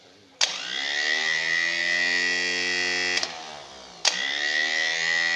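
A Paris-Rhône electric starter motor run free on the bench with no load, twice. Each run starts with a sharp click as current is applied, then the motor spins up with a rising whine and runs at a steady high pitch. The first run is cut at about three and a half seconds and winds down with a falling whine; the second click and spin-up come soon after. The motor is freshly fitted with a new field winding and runs freely.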